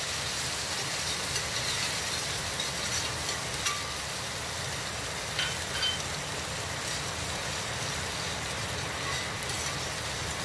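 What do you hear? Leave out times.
Chopped garlic and onion sizzling in hot annatto oil in a steel pot: a steady hiss, with a few light clicks of a metal spoon against the pot.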